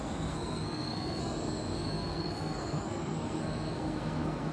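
Sydney Trains double-deck electric train running slowly into an underground platform: a steady rumble and hum, with thin high squealing tones drifting slightly upward above it.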